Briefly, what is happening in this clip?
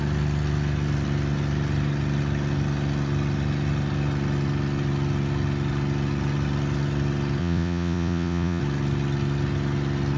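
Engine of a Thai long-tail boat running steadily as the boat cruises, one even, unchanging drone.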